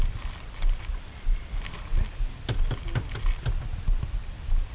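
Uneven low rumble of wind and water around a small wooden outrigger boat, with a few sharp knocks about halfway through.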